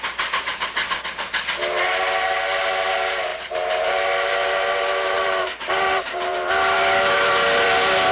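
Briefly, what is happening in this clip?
Sierra Railway No. 28, a 2-8-0 steam locomotive, working hard up a grade with a quick, even exhaust beat.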